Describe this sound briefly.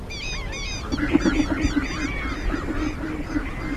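A flock of birds calling, with many short, high chirping calls overlapping.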